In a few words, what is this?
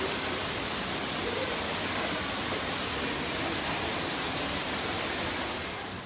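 rushing noise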